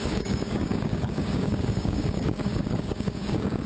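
Electric motors and propellers of an FPV aircraft heard from its onboard camera. The steady hum breaks up into rough, fluttering wind buffeting on the microphone as it dives toward the ground and pulls up level.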